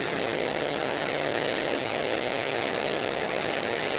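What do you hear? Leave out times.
Airliner engines running steadily: a constant rushing noise with a low steady hum underneath, neither rising nor falling.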